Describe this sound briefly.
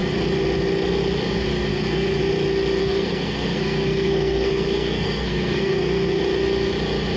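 An electric kitchen grinder's motor running steadily, grinding almond flour and powdered sugar down finer.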